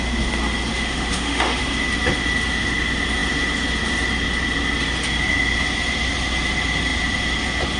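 Commercial kitchen exhaust hood fan running, a steady low hum with a steady high whine over it, and a few light clicks.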